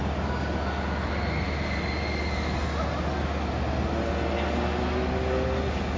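Steady low rumble of a running vehicle, most likely a train, going on without a break, with faint higher tones drifting through about midway.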